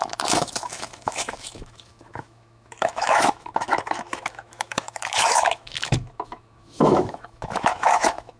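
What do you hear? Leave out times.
Cardboard trading-card boxes being torn open by hand, with sharp rips and crunches, and foil-wrapped card packs crinkling as they are pulled out, in irregular bursts over a faint steady low hum.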